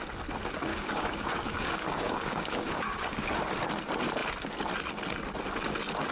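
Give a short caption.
Mountain bike rolling down rocky singletrack: tyres crunching and clattering over loose stones, with many small knocks and rattles from the bike.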